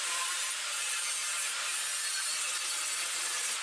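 Handheld angle grinder with a thin cut-off disc running and cutting through sheet metal, a steady grinding hiss.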